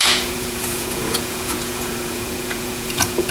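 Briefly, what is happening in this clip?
Light clicks and clinks of hand-painting tools, a brush and small hard items knocking against a paint jar or the tabletop.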